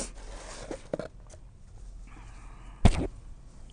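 Packaging being handled: rustling and a few light knocks as a canvas tote is pulled out of a box packed with tissue paper, with one dull thump about three seconds in, the loudest sound.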